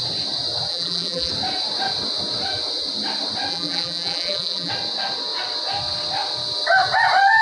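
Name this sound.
rooster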